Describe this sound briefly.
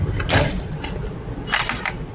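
Stiff clear plastic packaging around a leather phone case clicking and crackling as it is handled: a string of short, sharp clicks at uneven gaps.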